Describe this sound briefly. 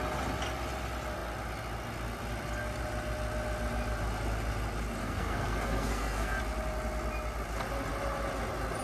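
Diesel engine of heavy earthmoving equipment running steadily under work, with a wavering whine over the rumble.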